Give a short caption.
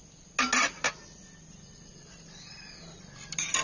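Steel ladle knocking and clinking against an aluminium pot and steel plates as rice and fried potatoes are served. The knocks are sharp and separate.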